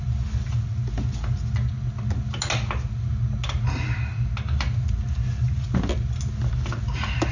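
A few scattered sharp clicks and taps of hand tools on brake hardware, over a steady low rumble.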